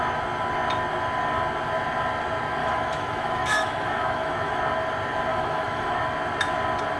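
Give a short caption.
KitchenAid Classic Plus stand mixer running steadily, its motor whining evenly as the beater turns through thick pound cake batter in a metal bowl. A few short clicks come through during the run.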